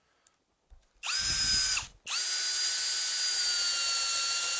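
DCK cordless drill driving a 3/8-inch by 3-inch lag bolt into a doubled-up 2x4. A short run starts about a second in, stops briefly, then the motor runs with a steady whine for about three seconds and slows slightly near the end.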